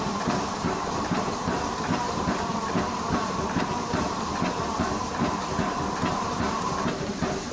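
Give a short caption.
USATC S160 steam locomotives standing in steam.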